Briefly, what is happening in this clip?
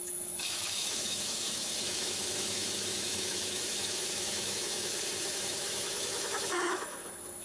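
Metal lathe running with a 10 mm end mill in the tailstock drill chuck, cutting a flat bottom into a bored hole in the spinning workpiece.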